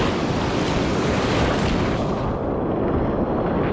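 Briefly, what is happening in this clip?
Ocean surf breaking and washing in shallow water, a steady loud rush, with wind buffeting the microphone.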